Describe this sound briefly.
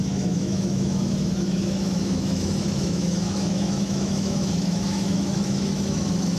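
Engine of a large passenger launch running steadily while under way on the lake, a constant low hum.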